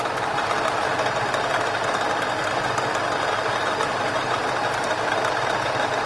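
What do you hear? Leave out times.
Metal lathe running steadily with a geared whir while turning the outside of a bar held in its chuck.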